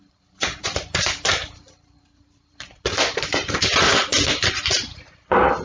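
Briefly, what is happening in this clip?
A tarot oracle deck being shuffled by hand, in bursts of crisp card rustling and flicking.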